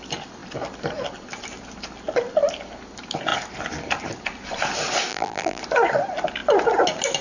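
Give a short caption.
Pug eating dry kibble from a stainless-steel bowl.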